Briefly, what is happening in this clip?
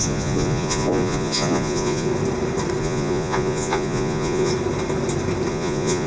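Kitchen tap running a thin stream into a stainless-steel sink, a steady hiss, with scattered light clicks and taps of a ferret's claws on the stove top.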